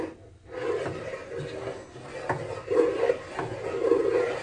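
A wooden spoon scrapes around a stainless steel saucepan, stirring a thick roux-and-milk sauce in repeated strokes about once a second, with a short pause near the start.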